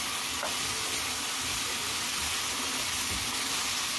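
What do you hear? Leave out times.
Scrambled eggs with chopped hot dog and bologna sizzling steadily in a nonstick skillet, with a wooden spoon stirring and a few sharp knocks against the pan.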